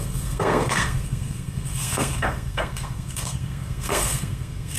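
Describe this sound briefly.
Irregular knocks, clicks and rustles of household objects being picked up and set down on a shelf unit, some of them sharp, over a steady low hum.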